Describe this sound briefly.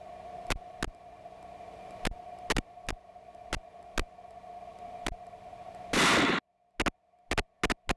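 Hum and static on an aircraft headset intercom: a steady hum that slowly grows louder, broken by frequent sharp static clicks and crackles.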